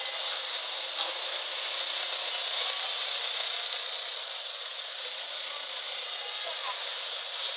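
Steady hiss of background noise, with a faint wavering voice underneath in the middle of the stretch.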